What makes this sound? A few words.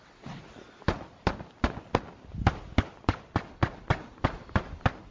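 knocking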